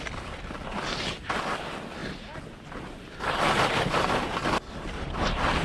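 Skis scraping and chattering over firm, chopped-up snow during a fast descent, mixed with wind rushing over the microphone. The noise swells louder about halfway through and again near the end, as the skis bite into turns.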